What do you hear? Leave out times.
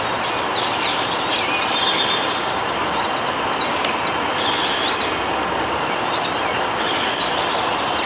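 Birds calling over a quiet pond: many short, high chirps and peeps throughout.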